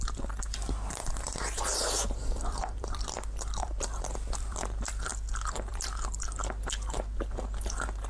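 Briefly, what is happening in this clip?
Biting and chewing a frozen yellow mango-shaped ice treat: many sharp, irregular crunches and crackles as the frozen shell breaks between the teeth.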